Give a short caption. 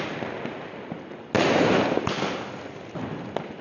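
Aerial fireworks (sky rockets) bursting overhead.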